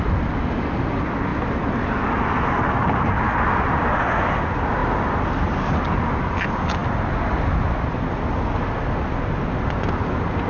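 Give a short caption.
Road traffic passing on the overpass: a steady rush of tyres and engines that swells several times as individual vehicles go by.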